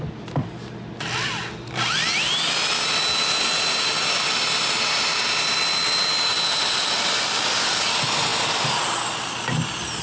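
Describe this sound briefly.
A handheld power tool runs against a steel axe head in two long runs. Each run starts with a rising whine that settles into a steady high-pitched running sound.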